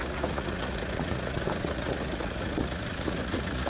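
Off-road 4x4 vehicle on the move: a steady engine and road rumble with many scattered short knocks and rattles.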